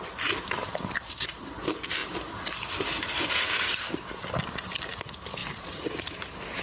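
Metal spoon scraping and scooping through crushed ice in a bowl, with crisp crackling and clicks. Near the end, a spoonful of crushed ice is crunched between the teeth.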